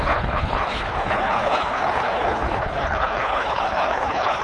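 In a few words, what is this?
jet aircraft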